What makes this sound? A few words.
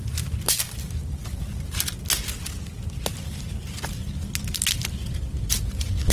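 wood chopping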